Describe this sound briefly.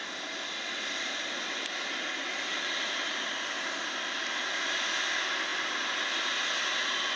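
Boeing 777 turbofan engines running at low taxi power as the airliner rolls along the taxiway after landing.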